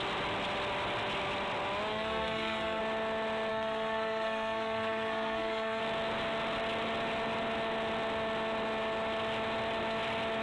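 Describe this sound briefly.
ParkZone F-27B Stryker's brushless electric motor and propeller whining over heavy wind rush on the onboard camera.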